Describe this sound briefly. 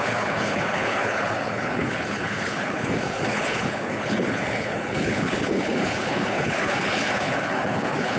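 Oxbo Pixall seed corn harvester running in the field: a steady engine-and-machinery din from the picking head and the ear elevator at work, with light irregular rattling.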